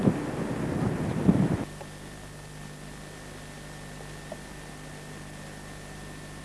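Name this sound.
wind noise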